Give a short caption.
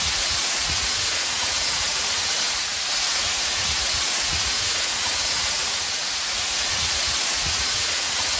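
Small waterfall, a thin veil of water falling down a rock face into a pool, making a steady hiss.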